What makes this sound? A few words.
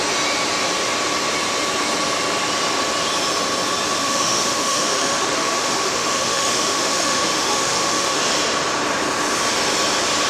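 industrial machine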